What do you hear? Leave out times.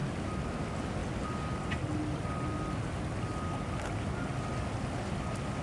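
Steady rush of floodwater running across a road.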